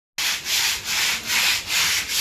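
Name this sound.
broom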